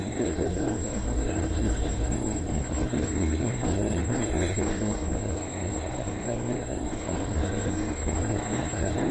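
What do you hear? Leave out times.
Freight train of tank cars rolling past close by: a steady rumble and clatter of steel wheels on the rails, swelling and easing as the cars pass.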